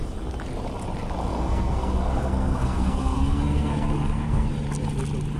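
An engine running steadily, its pitch rising slightly partway through and then holding.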